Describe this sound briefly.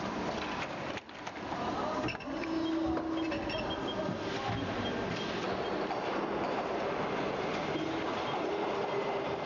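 Injection moulding machine running with a steady, loud mechanical noise and several held whining tones that come and go.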